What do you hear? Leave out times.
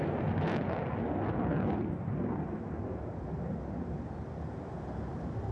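Jet noise from a Lockheed Martin F-35A Lightning II's single Pratt & Whitney F135 afterburning turbofan in display flight.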